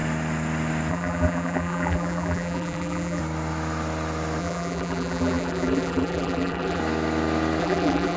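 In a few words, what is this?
lawnmower engine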